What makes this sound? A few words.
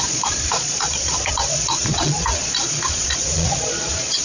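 screwdriver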